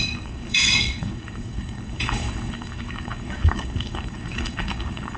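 Serving spoon stirring and lifting chunks of meat and vegetables in a pot of soup, quiet overall: a couple of short squeaky scrapes about half a second in, then soft clicks and a dull knock.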